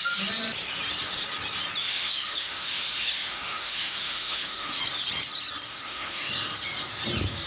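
Many caged small parrots, budgerigars among them, chattering and chirping continuously, with sharper, louder squawks about four and a half and six and a half seconds in. A low knock comes near the end.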